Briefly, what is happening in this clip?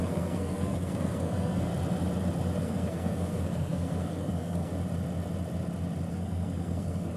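Kubota AR96 combine harvester running steadily while harvesting rice, a constant engine drone.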